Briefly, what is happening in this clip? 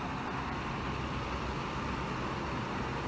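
Large diesel tour bus moving slowly past and pulling away, its engine running steadily.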